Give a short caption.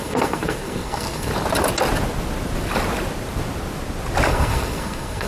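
A hooked fish being netted beside a canoe.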